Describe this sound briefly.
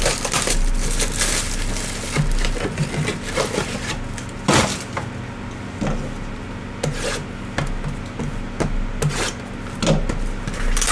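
Hands opening a cardboard trading-card hobby box and sliding out and handling a mini box: irregular scraping, tapping and crinkling of the box and its wrapping.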